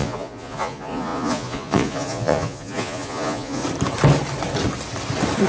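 Cardboard box and packaging being handled: irregular rustling and scraping with a few sharp knocks, the loudest about three and a half seconds in.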